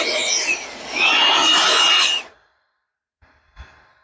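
DeWalt cordless blower running with a steady high motor whine and rushing air. It eases off about half a second in, spins back up at about a second, and cuts off about two and a half seconds in. A faint knock comes near the end.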